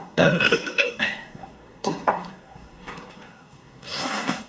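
Spaghetti being eaten close to the microphone: a short voiced sound at the start and a few small mouth noises, then a noisy slurp of noodles lasting about half a second near the end.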